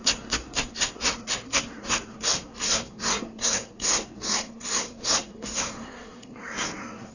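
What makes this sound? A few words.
hair brush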